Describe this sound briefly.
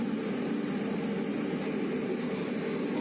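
WAP-7 electric locomotive pulling slowly out of the station past the listener, with a loud, steady hum.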